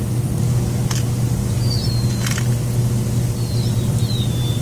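Steady low hum of outdoor background noise, with short high chirps from small birds a few times and two faint clicks.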